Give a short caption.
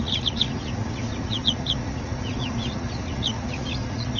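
Young chickens peeping, short high chirps coming in scattered flurries, over a steady low hum.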